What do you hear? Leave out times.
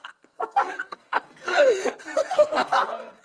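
Several people laughing and exclaiming, in short bouts with brief pauses.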